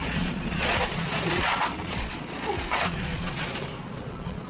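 Thin clear plastic disposable gloves crinkling and rustling as they are pulled off the hands and bunched up, in several short bursts.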